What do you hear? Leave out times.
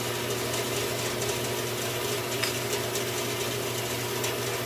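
Bandsaw running with a steady hum while its blade cuts through a stack of wooden spoon blanks.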